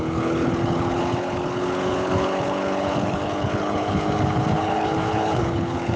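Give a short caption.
Audi S6 twin-turbo V8 under full throttle.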